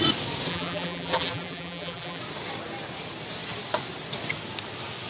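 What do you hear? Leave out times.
Greens and meat sizzling in a hot wok over a gas burner while a metal spatula stir-fries them.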